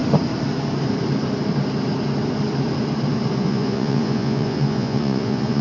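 Steady road and engine noise of a moving Ford F-250 pickup heard from inside the cab, with a couple of light clicks near the start.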